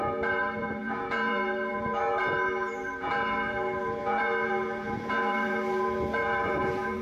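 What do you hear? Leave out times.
Church bells in a tower ringing together in a continuous peal, strike after strike at an even pace, their ringing tones overlapping without a pause.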